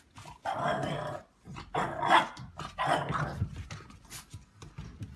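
A puppy growling and giving short yaps at a cat, in several rough bursts over the first few seconds.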